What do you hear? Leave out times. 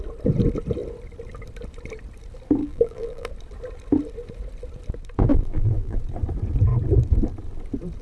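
Muffled underwater sound through an action camera's waterproof housing: a low rumble with scattered knocks and clicks.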